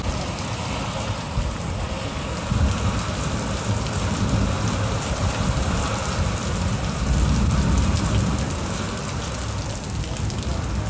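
Heavy rain pouring in a storm, a steady dense hiss of falling rain and drops, with wind gusting in low swells that rise and ease every few seconds. The storm is loud under the overhead shed roof as the wind blows.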